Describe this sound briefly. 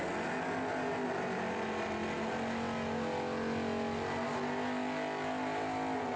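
Two street cars, one a Chrysler 300, launching side by side in a drag race, engines at full throttle.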